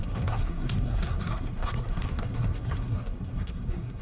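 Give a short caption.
Car driving on a gravel road heard from inside the cabin: a steady low road rumble with gravel crackling and ticking under the tyres.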